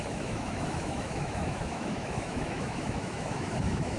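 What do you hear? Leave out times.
Floodwater rushing and churning through the open sluice gates of a river barrage: a steady, loud wash of white water, with wind buffeting the microphone.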